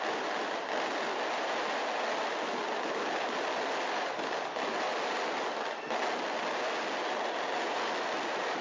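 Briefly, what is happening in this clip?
A large crowd cheering and clapping loudly and without a break, with a few sharper cracks standing out now and then.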